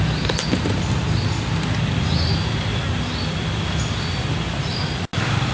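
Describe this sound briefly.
Outdoor ambience of small birds chirping over and over in short, high calls, over a low steady rumble.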